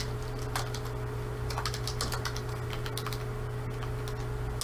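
A computer keyboard being typed on in scattered keystrokes, with a few light clicks spread out and a sharper one near the end, over a steady low hum.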